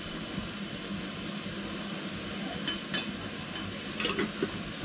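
A glass jar and teapot clinking lightly as they are handled: two small clusters of sharp clinks, about two and a half seconds in and again about a second later, over a faint steady hiss.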